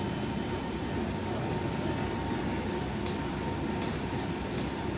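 Steady rumbling hum of a busy gym, with treadmills and elliptical machines running, a thin steady tone and a few faint clicks.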